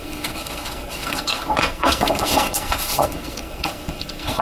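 Paper rustling and swishing as a large page of a hardcover picture book is turned by hand, with a few short clicks of the page and cover, the loudest about two seconds in and again near the end.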